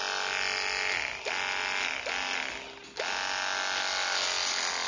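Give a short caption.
Cordless battery-powered pressure washer running, its motor and pump giving a steady whine while the water jet hisses against a tyre and the vehicle's underside.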